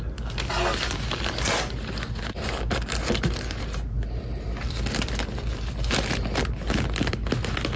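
Thin plastic air-cushion film crinkling and rustling as it is handled and fed through the inflation machine's guide, with scattered small clicks.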